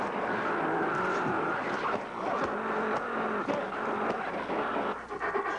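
Studio audience laughing loudly and steadily. Near the end, a different sound with rapid, even pulses takes over.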